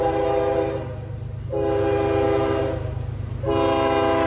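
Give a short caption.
Norfolk Southern freight locomotive's multi-chime air horn blowing long, long, short, long, the standard grade-crossing warning, over the locomotive's steady low diesel rumble.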